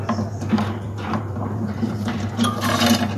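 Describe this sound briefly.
Alexandrine parakeets moving about and nibbling in a wooden nest box.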